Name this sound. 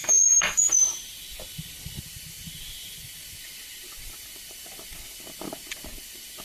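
bird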